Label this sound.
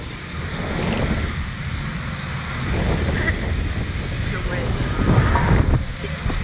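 wind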